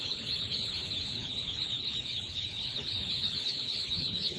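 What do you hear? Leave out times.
A large crowd of ducklings peeping all at once, a dense, steady chorus of high overlapping peeps.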